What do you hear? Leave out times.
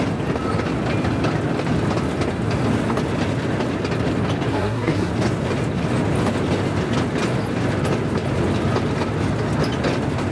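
Silver Speed miniature-gauge diesel streamliner train running along its track, heard from aboard: a steady, even running noise of the moving train and its wheels on the rails.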